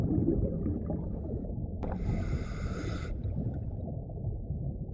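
Underwater sound of a scuba diver breathing: a steady low rumble throughout, with one hissing breath through the regulator starting about two seconds in and lasting just over a second.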